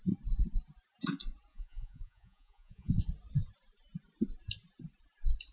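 About five sharp clicks from a computer mouse and keyboard, spaced a second or so apart, with soft low thumps in between.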